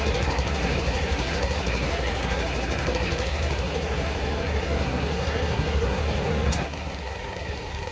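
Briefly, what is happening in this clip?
An engine running steadily at idle.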